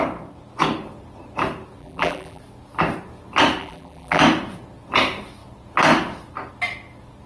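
Hand tool worked on a tractor's diesel engine in repeated strokes: about eleven short sounds, roughly one every two-thirds of a second, each starting sharply and fading, loudest in the middle of the run.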